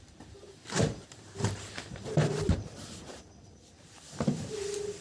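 Thumps and rustling from a handheld phone being moved and knocked about, several distinct knocks with the loudest pair about two and a half seconds in. A steady tone sounds twice, briefly, near the end.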